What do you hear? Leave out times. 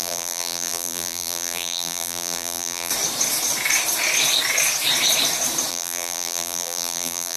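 Night chorus of crickets trilling steadily without a break.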